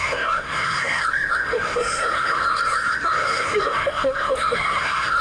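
High-pitched giggling laughter.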